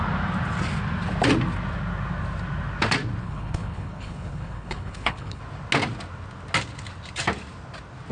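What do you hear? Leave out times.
Hand-sanding feather-fill primer on a truck cab with 1000-grit paper.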